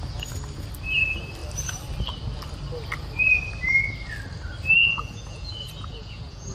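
Several short whistled bird chirps and little falling calls, the loudest about five seconds in, over a steady high background hiss.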